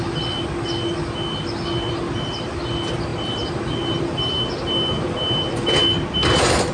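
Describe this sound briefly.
Door-closing warning on an Auckland AM class electric train.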